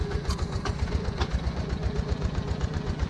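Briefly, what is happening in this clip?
Tractor engine chugging steadily as it pulls a loaded passenger trailer over a rough dirt track.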